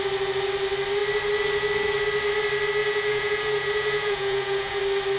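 Tricopter's three electric motors and propellers running in flight, a steady pitched whine that shifts slightly in pitch a couple of times, heard close up from a camera on the airframe.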